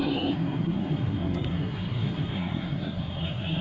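Steady low background hum with faint scratching of a pen writing a formula.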